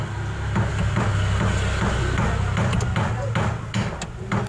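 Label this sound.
hand tool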